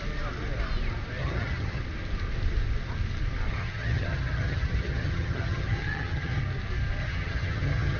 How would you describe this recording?
A weekend's afternoon in the centre of the city..